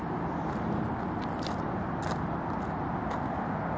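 A steady rushing outdoor noise with no pitch to it, holding an even level throughout, with a few faint light clicks over it.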